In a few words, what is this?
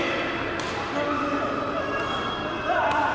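badminton racket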